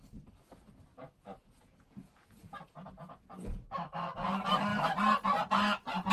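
Domestic geese honking, a rapid run of loud, harsh calls starting about four seconds in and stopping shortly before the end, the alarm of geese being grabbed in their pen. Before it, light scuffling and knocks.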